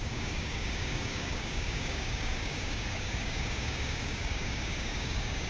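Steady rushing roar of a large waterfall, Athirappilly Falls, with water pouring and crashing and no change in level.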